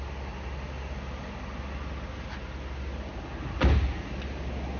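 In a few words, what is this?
car door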